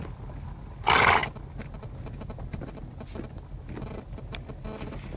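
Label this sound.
horse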